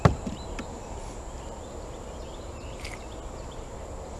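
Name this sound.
fish unhooking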